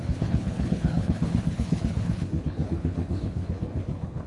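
A small engine idling steadily with an even, low, rapid chugging.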